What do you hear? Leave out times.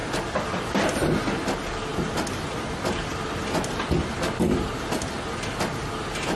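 Epson EcoTank ET-8550 wide-format inkjet printer working through a print on a 13x19 sheet: a steady mechanical running sound broken by scattered clicks and knocks.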